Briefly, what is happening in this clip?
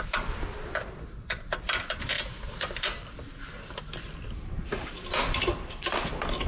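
Irregular light clicks and rattles of a throttle cable and its metal fittings being handled and worked free on a petrol slat scraper.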